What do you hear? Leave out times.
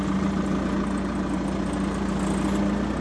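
Skid steer loader engine running steadily as the machine drives, heard from the operator's seat.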